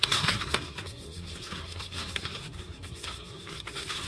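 Wire cage trap clicking and scraping as the trapped cat shifts inside and a hand rests on the mesh, busiest in the first second, over a faint steady hum.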